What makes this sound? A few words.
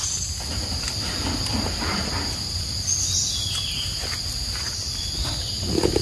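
vehicle engine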